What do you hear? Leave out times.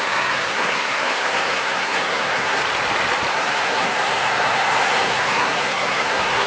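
Floodwater rushing out of a concrete storm-drain outlet and churning over rocks, a steady rush of water.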